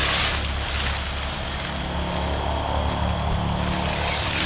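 Nylon tent fabric rustling and swishing as it is shaken out and handled, over a steady low rumble.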